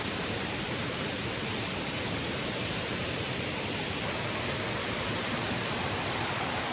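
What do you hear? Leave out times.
Holy Linn waterfall pouring into its pool, a steady rushing of water.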